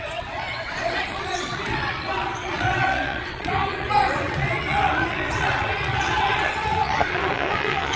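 Basketball being dribbled on a hardwood gym floor during a game, amid the chatter and shouts of players and spectators echoing in the gym.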